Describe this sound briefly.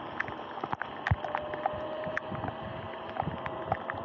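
Sur-Ron electric dirt bike's motor whining while riding.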